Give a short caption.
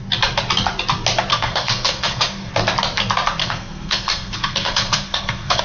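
Typing on a computer keyboard.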